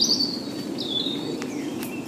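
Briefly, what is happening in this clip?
Small songbirds singing outdoors.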